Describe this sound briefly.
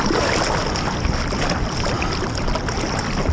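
Water rushing and splashing against a surfboard as it moves through the sea, with wind buffeting the action-camera microphone.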